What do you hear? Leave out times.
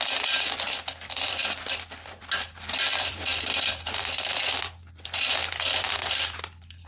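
Tiny plastic beads pouring out of a cut piping bag into a bowl.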